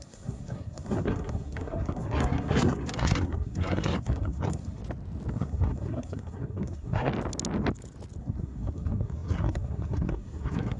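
Footsteps walking on a park path and grass, with gusty wind rumbling on the microphone.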